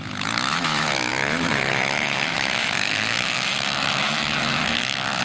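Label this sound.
motocross bike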